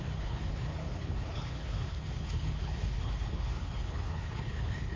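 Steady low outdoor rumble of background noise, with faint thin high tones drifting above it.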